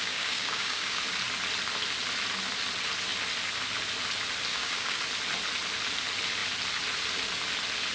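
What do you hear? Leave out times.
Fermented fish pieces deep-frying in a wok of hot oil: a steady crackling sizzle of bubbling oil.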